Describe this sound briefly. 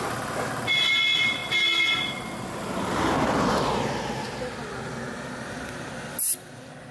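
Outdoor mix of people's voices over a vehicle engine running nearby.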